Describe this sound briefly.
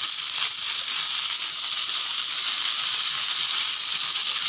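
Chicken pieces sizzling on a hot ridged grill pan.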